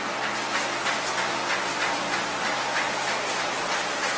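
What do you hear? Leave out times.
Sawdust rotary drum dryer running.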